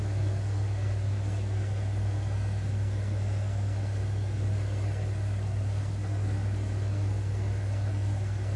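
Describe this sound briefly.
A steady low hum, the loudest thing throughout, with a pot of water at a rolling boil bubbling beneath it as water spinach blanches.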